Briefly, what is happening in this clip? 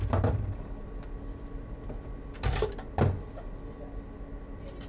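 Sheet-metal monitor chassis and circuit boards being handled on a workbench.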